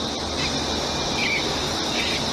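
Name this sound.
insects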